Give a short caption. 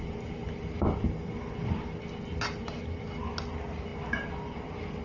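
Spatula knocking and scraping against a metal pot and a ceramic plate while serving sausage in sauce.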